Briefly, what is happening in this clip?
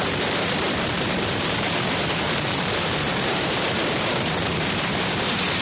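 Mascletà firecracker barrage at its closing 'terremoto'.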